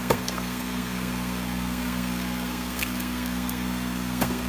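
Dry, papery onion skin being peeled off by hand, with three brief faint clicks and crackles over a steady low hum.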